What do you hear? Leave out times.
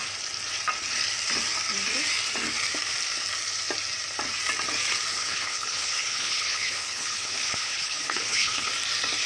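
Chicken pieces frying in hot oil, a steady sizzle, with a metal utensil scraping and tapping against the metal pot as the pieces are stirred.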